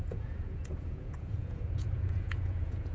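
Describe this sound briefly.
Fingers tearing open the rind of a rambutan: a few faint, scattered crackles and clicks over a low steady hum.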